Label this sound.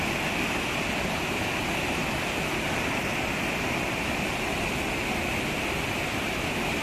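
stream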